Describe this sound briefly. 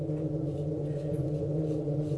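A steady low hum made of several held tones, unchanging throughout.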